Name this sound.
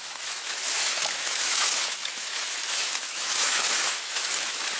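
undergrowth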